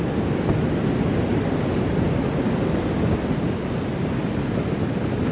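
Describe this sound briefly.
Rough sea surf breaking, a loud, steady rushing noise.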